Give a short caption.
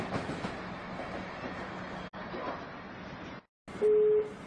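Comeng electric suburban trains: one running steadily past.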